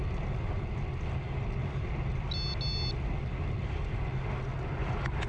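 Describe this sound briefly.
Steady wind and road rumble on a handlebar-mounted action camera while riding a road bicycle.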